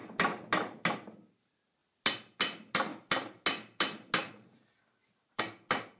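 A mallet tapping repeatedly on the metal casing of a multistage well pump, at about three blows a second, each blow ringing briefly. The blows come in three runs with short pauses between, knocking the pump housing loose so it can be pulled off.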